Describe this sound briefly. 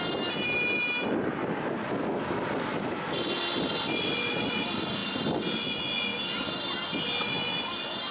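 Emergency vehicle two-tone siren, the German Martinshorn, alternating between a high and a low note at a steady rate.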